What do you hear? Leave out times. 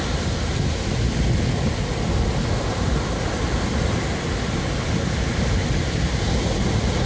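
Rough surf breaking and washing up a shingle beach, a continuous rush of water that swells now and then as waves come in, with wind rumbling on the microphone.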